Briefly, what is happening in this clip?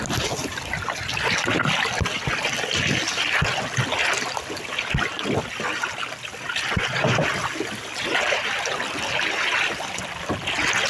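Water splashing and gurgling along the hull of a sailing kayak as it moves under sail.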